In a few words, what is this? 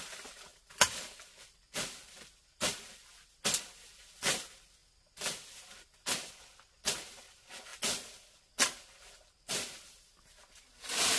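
scraping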